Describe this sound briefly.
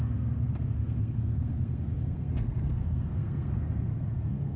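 Steady low road rumble inside the cabin of a moving car: engine and tyre noise at road speed.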